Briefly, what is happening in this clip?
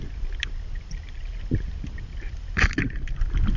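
Underwater water noise and bubbling heard through a diving camera's housing.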